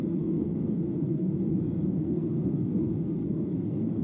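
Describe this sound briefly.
Steady cabin noise inside a Boeing 737-700 in flight: an even, low hum of engines and rushing air, unchanging throughout.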